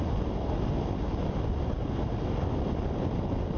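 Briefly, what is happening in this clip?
Wind buffeting a roof-mounted camera's microphone, mixed with the tyre and road noise of a Toyota Tundra pickup driving on a paved road.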